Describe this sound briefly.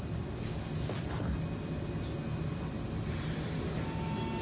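Inside a Kawasaki C151 MRT carriage standing with its doors shut: a steady low cabin rumble.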